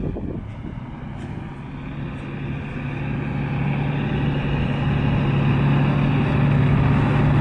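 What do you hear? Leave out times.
Engine of a converted box-truck camper running at low speed as the truck crawls along a dirt track, growing steadily louder as it comes close and passes.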